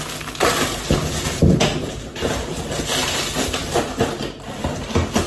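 Crinkling and rustling of skincare product packaging being handled and sorted, with scattered small taps and a firmer knock about a second in.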